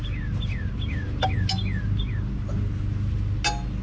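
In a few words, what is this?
brake spring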